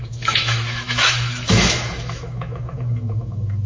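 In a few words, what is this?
door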